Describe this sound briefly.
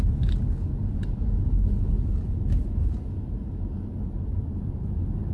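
Steady low rumble of a car's engine and tyres on a wet road, heard from inside the cabin, with occasional faint clicks at irregular moments.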